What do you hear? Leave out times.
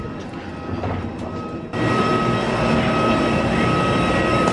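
Steady machinery hum with a high whine of several steady tones, from an airliner and ground equipment at the gate, heard from inside the jet bridge.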